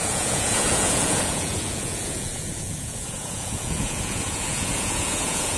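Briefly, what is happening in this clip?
Small sea waves breaking and washing up the shore.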